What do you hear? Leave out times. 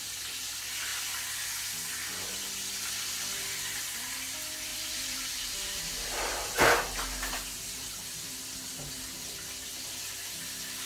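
Breaded chicken fried steak frying in hot oil in a skillet: a steady sizzle.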